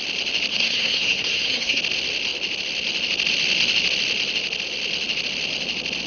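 Western diamondback rattlesnake's tail rattle buzzing steadily, a high continuous whir that stops suddenly near the end.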